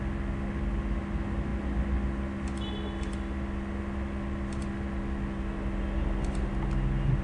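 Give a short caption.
Steady machine hum, such as a computer fan or air conditioner, with a low fixed tone. Over it come about ten sharp computer-mouse clicks, some in quick pairs.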